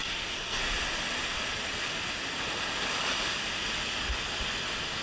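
Surf washing over and around rocks, a steady rush of foaming whitewater, with two short low bumps about four seconds in.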